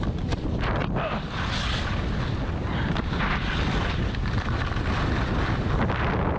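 Wind buffeting the microphone of a camera carried by a skier moving fast downhill, a steady rushing roar heavy in the lows. Beneath it comes the scrape of skis carving and skidding over hard, chopped-up snow.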